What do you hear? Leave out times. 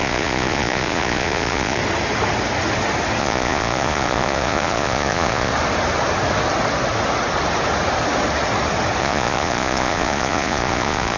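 Steady rush of running water, growing slightly louder over the stretch.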